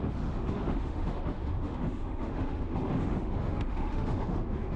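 Heavy wind buffeting on a moving microphone, with a dense, steady low rumble and scattered faint ticks through it, as from a camera carried along on a bikejoring bike during the race.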